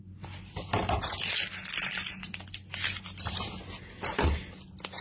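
Paper crinkling and rustling in the hands, a run of crackly bursts lasting about four seconds.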